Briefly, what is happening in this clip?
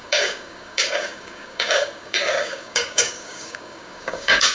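A kitchen knife scraping diced onion off a small wooden board into a metal pot, in a run of quick scrapes and knocks.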